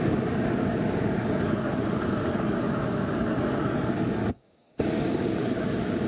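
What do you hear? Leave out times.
Hot-air balloon's double propane burner firing loudly and steadily as its blast valve is held open by hand.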